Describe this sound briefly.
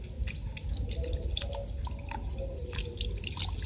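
Water from a small solar-powered fountain jet splashing and dripping back into a shallow pond: a continuous, steady run of small droplet plinks.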